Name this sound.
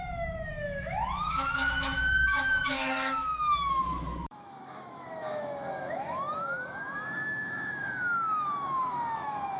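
siren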